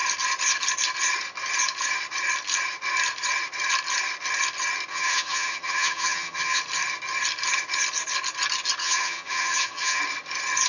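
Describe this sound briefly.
Stainless steel kitchen knife being stroked back and forth on the coarse side of a wet whetstone.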